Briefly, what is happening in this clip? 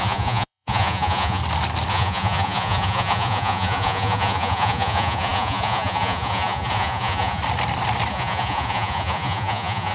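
Many cavalry horses' hooves clip-clopping on a cobbled avenue as a mounted squadron of the Garde républicaine passes, a dense, continuous patter of strikes over a steady low rumble.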